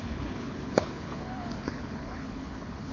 Gladstone Park, London, UK - Gladstone Park - Tennis Courts